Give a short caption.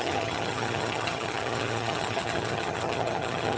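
Metal lathe running with a steady motor hum and the hiss of a tool cutting a small metal part.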